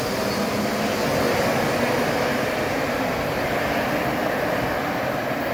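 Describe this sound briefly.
Baltimore Metro subway train pulling out of the station.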